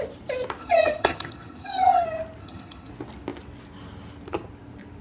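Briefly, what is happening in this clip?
A dog whimpering and crying in a string of short, high cries.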